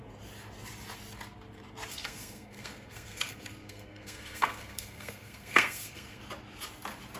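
Pages of a hardcover picture book being turned and handled: soft paper rustling with two sharper page snaps a little past halfway, over a faint steady low hum.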